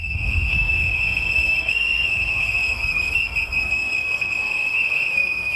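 Several whistles blown together in protest: one loud, steady, shrill tone with fainter wavering whistle tones above it. A low rumble sits underneath for the first four seconds.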